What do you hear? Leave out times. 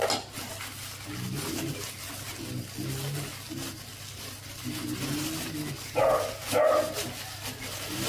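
Short, high animal calls.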